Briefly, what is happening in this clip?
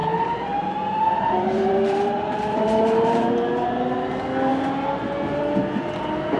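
Keikyu New 1000 series train's Siemens GTO "doremifa" VVVF inverter singing as the train pulls away.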